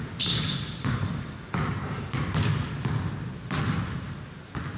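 Several basketballs being dribbled on a hardwood gym floor, irregular bounces about twice a second, echoing in the gym. A brief high sneaker squeak comes about half a second in, and a rising squeal right at the end.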